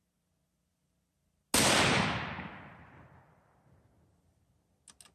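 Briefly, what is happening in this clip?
A single rifle shot from a Savage Trophy Predator Hunter bolt-action in .243 Winchester.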